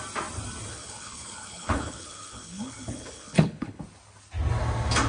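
Hand work on a garden tractor: several sharp clicks and knocks of tools and parts being handled. Under them runs a low steady hum that cuts out briefly a little past the middle and then comes back.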